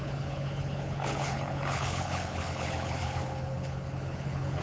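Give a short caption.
Tree-removal power equipment: a steady engine drone with two bursts of rushing noise.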